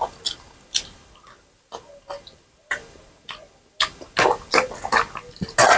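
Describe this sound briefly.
Metal spoon scraping and clinking against a plate, scooping up rice and soup, with eating sounds.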